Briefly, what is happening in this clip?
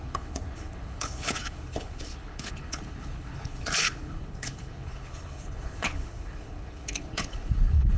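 Scattered light clicks and taps of hand work with small hard objects.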